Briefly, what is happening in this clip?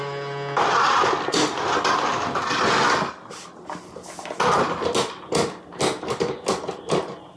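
Toy RC monster truck's small electric drive whirring in bursts while held down on a tile floor, with many plastic clicks and knocks.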